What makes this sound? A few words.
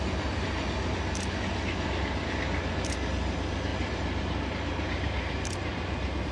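freight train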